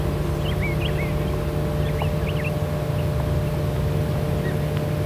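Steady low hum of a distant engine, with faint, short chirps of small birds scattered through the first half and once or twice near the end.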